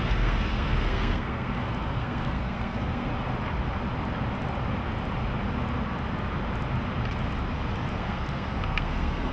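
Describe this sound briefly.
Steady outdoor road-traffic noise.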